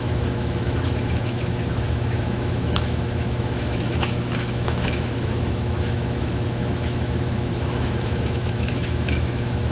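Steady low hum and rushing of a central air conditioner running, with a few faint clicks and ticks of stiff playing-card-sized tarot cards being handled and slid across one another.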